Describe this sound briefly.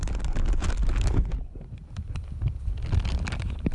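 Wind rumbling on a body-worn camera's microphone, mixed with crackling handling and scuffing noises as the wearer walks.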